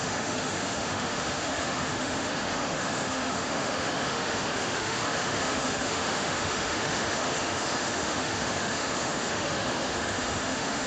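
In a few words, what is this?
car wash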